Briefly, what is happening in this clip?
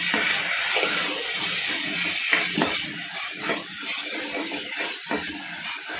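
Cowpeas, onion and tomato sizzling in a non-stick kadai, with a steady frying hiss.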